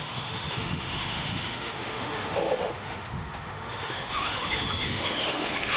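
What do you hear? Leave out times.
Electric R/C monster trucks' motors and gears whining, the pitch rising and falling again and again as they speed up and slow down.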